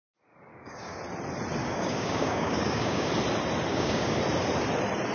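Surf washing onto a sand beach, with wind on the microphone, as an even rushing noise. It swells in about half a second in, holds steady, and starts to fade near the end.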